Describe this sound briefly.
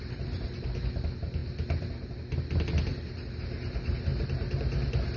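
Pinstriping brush stirring and dabbing in a small tin of yellow enamel, bristles and handle scraping on the tin.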